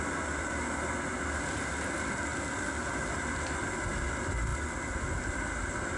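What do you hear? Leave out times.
Steady roar of a propane camp-stove burner running under a pan of simmering soup.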